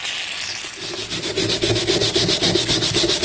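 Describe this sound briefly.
A hand wire brush scrubs rust off a steel hammer head in fast back-and-forth strokes.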